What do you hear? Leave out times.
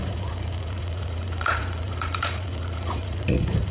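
Crab-leg shells cracking and clicking as they are picked apart by hand.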